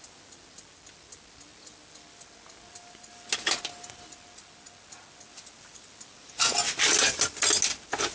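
Handling noise on a workbench: a brief clatter about three and a half seconds in, then a louder run of knocks and rattles for a couple of seconds near the end, over a faint quick regular ticking.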